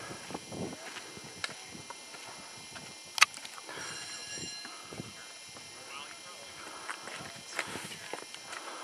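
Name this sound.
footsteps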